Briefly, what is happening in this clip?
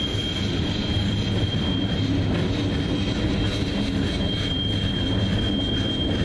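Freight train cars (gondolas and covered hoppers) rolling past with a steady rumble of wheels on rail. Wheels squeal in long, steady high-pitched tones.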